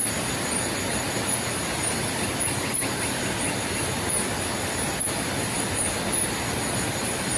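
Night-time insects chirping: short, high-pitched chirps repeating unevenly, about one or two a second, over a steady hiss.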